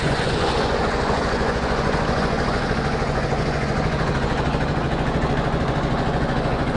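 A tubewell running very loud: its pump engine runs steadily with an even, rapid beat, over the rush of water pouring from the bore.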